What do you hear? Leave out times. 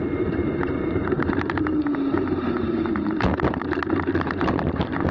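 A vehicle's motor running at a steady pitch while on the move, with scattered clicks and rattles.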